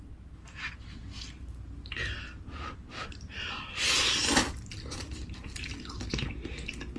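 Instant cup ramen being eaten with chopsticks: short stirring and chewing sounds, then a loud slurp of noodles from the chopsticks about halfway through.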